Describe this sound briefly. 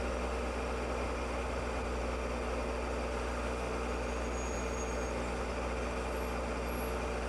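Triumph Explorer motorcycle's three-cylinder engine running at a steady cruise, its pitch holding nearly level, over a heavy rumble of wind on the microphone.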